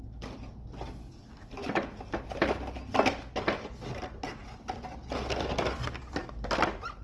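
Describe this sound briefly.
Plastic blister-card packaging of die-cast toy cars and the cardboard shipping box being handled: irregular crinkles, clicks and rustles.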